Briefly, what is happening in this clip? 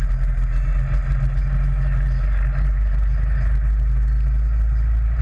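Sand rail dune buggy driving along, its engine running steadily with a strong low rumble.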